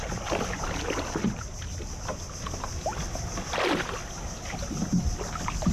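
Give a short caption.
Small fibreglass fishing boat under way on open water, its engine and the water noise mixed with heavy wind buffeting the microphone.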